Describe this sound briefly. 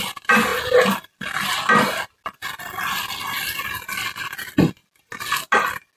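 Spatula scraping and knocking against a nonstick pan while stirring chicken pieces frying in oil, in irregular short strokes with a faint sizzle between them.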